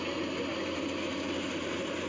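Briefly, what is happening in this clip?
Kubota DC105X rice combine harvester running steadily while it cuts, a constant drone of its diesel engine and threshing machinery.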